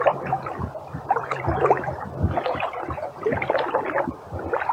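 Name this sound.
river water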